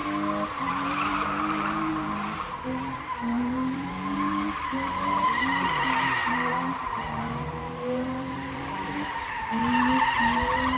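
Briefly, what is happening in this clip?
Car drifting in circles: its tyres squeal without a break while the engine revs rise and fall again and again as the throttle is worked.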